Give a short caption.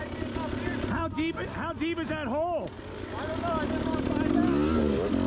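Dual-sport motorcycle engine revving up and down over and over under load in deep mud, its pitch rising and falling.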